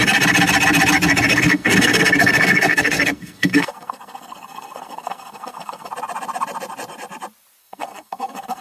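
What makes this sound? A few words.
wood rasp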